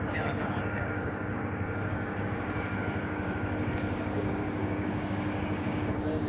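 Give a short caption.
Powerhouse generator engines running steadily: a constant mechanical drone with a steady whine over it.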